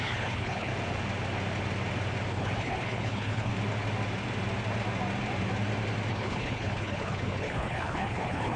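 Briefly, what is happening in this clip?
Parked police car engine idling with a steady low hum, with faint voices in the background.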